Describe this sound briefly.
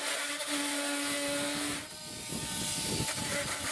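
A sharp knock.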